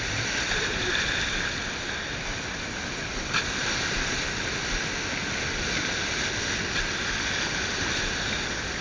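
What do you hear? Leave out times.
Water rushing along the hull of a Gozzard 36 sailboat under sail, a steady hiss of the bow wave and passing sea.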